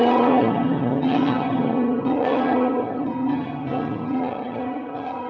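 The church bells of St. Bonifatius ringing together in a full peal, with fresh strikes every second or so over a sustained, overlapping hum. The sound fades steadily.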